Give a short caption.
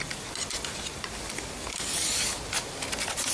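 Scattered light clicks and short rustles from a crossbow and its bolts being handled.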